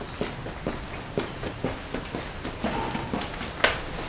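Footsteps on paving stones, about two steps a second, growing slightly louder as the walker approaches, with a sharper step just before the end.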